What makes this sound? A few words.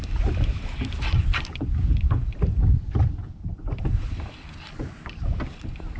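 boat hull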